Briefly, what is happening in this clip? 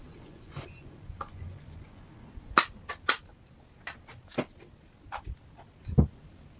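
Clicks, clinks and scrapes of a washing machine motor's metal end housings and wound stator being handled and fitted together by hand.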